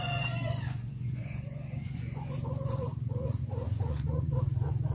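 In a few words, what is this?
chicken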